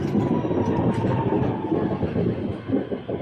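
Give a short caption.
Northern Class 323 electric multiple unit passing close along the platform: the wheels clatter over the rail joints, and the motor whine falls slowly in pitch as the train goes by.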